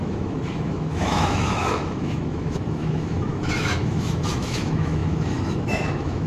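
Scraping of a hand tool on a granite strip, working the adhesive along its edge. There is one longer scrape about a second in, a quick run of short strokes around five seconds, and one more near the end.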